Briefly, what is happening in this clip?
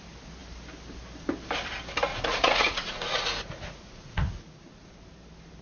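Kitchen handling sounds at a mixing bowl.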